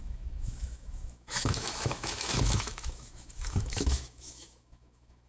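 Paper-wrapped cardboard firework canister shells being shuffled and lifted out of a cardboard box: rustling and crinkling of the wrappers, with a few sharp knocks of tubes against each other.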